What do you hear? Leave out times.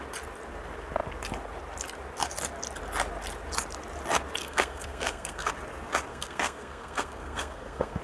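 Close-miked chewing of rice mixed with beet paste.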